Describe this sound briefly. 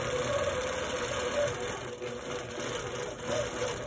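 APQS Millennium longarm quilting machine stitching steadily, its needle running at a constant pace while the Quiltpath computer guidance moves the head through the pattern.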